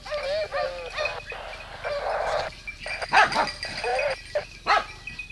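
Boar-hunting dogs barking and yelping repeatedly, with a rustle of brush for about a second around the middle.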